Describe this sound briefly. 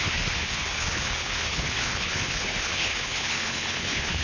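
Steady rain falling on a wet concrete pier, an even hiss, over a continuous low rumble.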